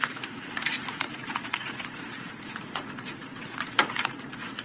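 Press-room clicking: scattered short, sharp clicks, a few a second, over steady low room noise.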